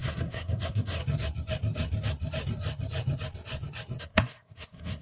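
Carrot being grated quickly on a flat stainless steel hand grater, with rapid rasping strokes several times a second that thin out near the end. A single sharp knock about four and a half seconds in.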